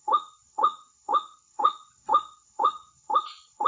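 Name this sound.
waterhen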